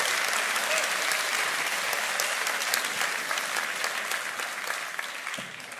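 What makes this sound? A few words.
applause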